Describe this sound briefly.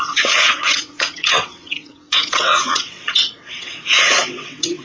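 Close-up chewing and crunching of a strawberry-chocolate candy, a string of short crunchy bites and chews.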